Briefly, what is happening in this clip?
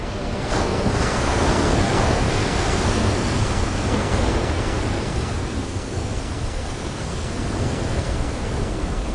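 North Sea waves breaking and washing up the beach, a steady wash of noise that swells and eases as the waves come in.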